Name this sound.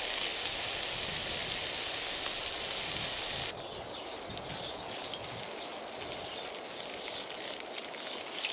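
frying pan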